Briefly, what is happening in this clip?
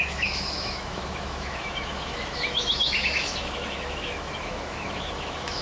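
Wild songbirds singing and chirping, with short repeated phrases and fast trills coming again and again, over a steady low rumble.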